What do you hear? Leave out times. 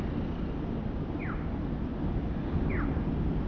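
Steady low rumble of city traffic.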